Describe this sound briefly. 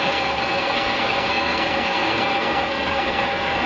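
E1N metal lathe converted to CNC, its spindle drive and gears running with a steady whine made of several steady tones.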